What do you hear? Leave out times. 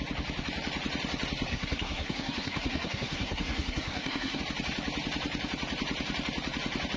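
Engine of a homemade circular table saw running steadily with an even, rapid chugging pulse, spinning the large blade as coconut-wood boards are fed through it.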